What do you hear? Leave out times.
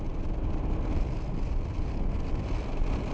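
Steady road and wind noise heard from inside a moving car.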